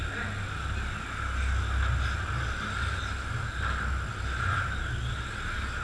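Radio-controlled touring car running laps, a high whine from its motor and tyres that swells and fades as it passes, over a steady low rumble.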